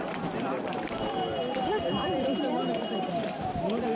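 Several people talking at once, their voices overlapping into chatter with no clear words.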